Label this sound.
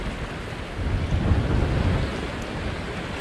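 wind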